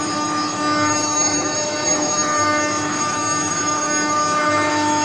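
DCT-1325 CNC router running: its spindle gives a steady whine of several fixed tones while the head travels over a wooden board, routing it.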